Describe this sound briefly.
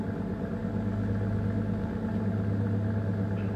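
A small bunker tanker's diesel engine running steadily while under way, a low even hum with several steady tones.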